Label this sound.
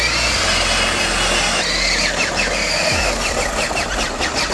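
ride-on toy truck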